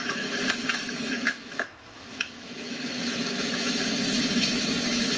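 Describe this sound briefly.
Steady rushing noise from a video's soundtrack played through a computer speaker.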